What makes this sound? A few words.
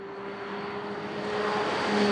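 race car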